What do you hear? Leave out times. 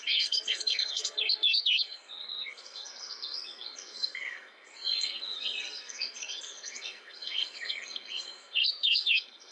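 Mourning warbler singing in short bursts of fast, rolling repeated notes.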